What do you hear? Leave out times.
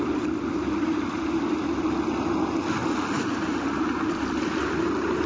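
Sea waves washing on the shore.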